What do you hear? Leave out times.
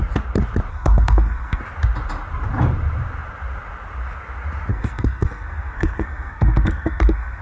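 Typing on a computer keyboard.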